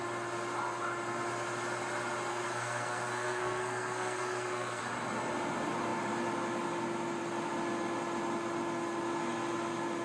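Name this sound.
shop vacuum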